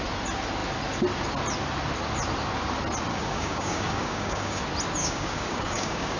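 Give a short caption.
A small bird calling.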